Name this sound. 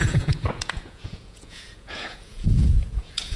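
microphone handling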